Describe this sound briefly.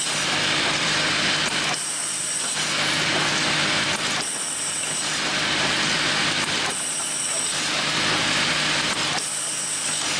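Automatic rotary bottle filling and capping machine running.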